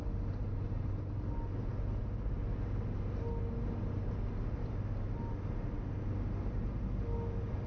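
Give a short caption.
Steady low road and engine noise of a car cruising on a highway.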